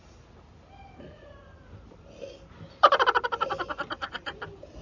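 A woman laughing: a burst of rapid, high-pitched laughter starts about two and a half seconds in and fades out over about two seconds.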